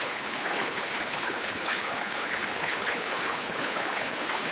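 Floodwater running steadily across a street, an even rushing noise.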